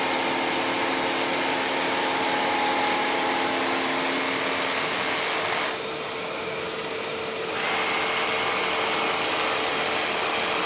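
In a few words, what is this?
jigsaw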